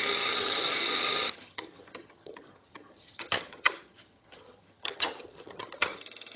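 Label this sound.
power tool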